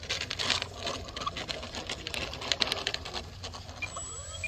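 Rapid, irregular clicking and crackling. About three and a half seconds in, the electric motor of an E-flite Cessna RC plane begins to whine, rising and then slowly falling in pitch as it is throttled up to taxi.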